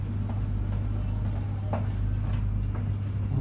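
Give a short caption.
Interior running sound of a JR East E3-2000 series Shinkansen pulling away from a station. The Hitachi IGBT VVVF inverter's magnetic whine slides and rises in pitch as the train accelerates, over a steady low hum, with scattered clicks and knocks from the car.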